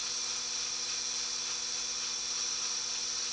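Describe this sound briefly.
Small electric motor running steadily with a buzzing hum and a high hiss.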